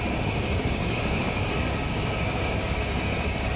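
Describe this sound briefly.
Helicopter in flight heard from inside the cabin: loud, steady engine and rotor noise with a thin, steady high whine over it.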